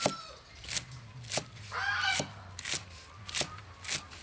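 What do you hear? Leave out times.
Fish balls being rinsed with water in a metal bowl, with splashing and clinks of the bowl, while fowl honk a few times in the background.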